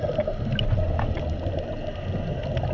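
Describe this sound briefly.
Underwater sound picked up by a submerged camera: a steady, muffled rumble and hiss, with faint scattered clicks.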